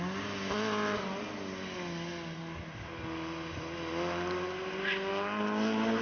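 Small hatchback rally car's engine working hard through a bend: a short loud burst of revs about half a second in, then the note climbing as the car accelerates away. Near the end the sound cuts abruptly to the steadier engine note of another rally car.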